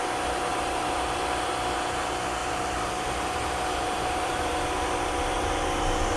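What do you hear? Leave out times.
Electric pressure washer (Rock & Rocker, 3000 PSI) running with the trigger held: the 40-degree tip's spray hisses steadily against a garage door panel, with a steady whine in it.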